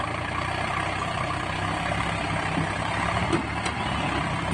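Diesel tractor engines running steadily together under load while hauling a loaded trolley through mud.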